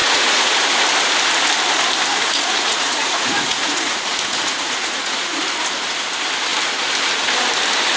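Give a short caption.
Heavy rain pouring steadily onto paving and garden plants.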